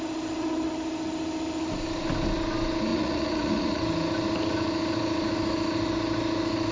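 Campbell Hausfeld Iron Force cast-iron air compressor running: a steady motor-and-pump hum, with a deeper low rumble joining about one and a half seconds in.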